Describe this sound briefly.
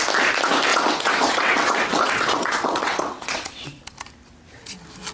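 Audience applauding.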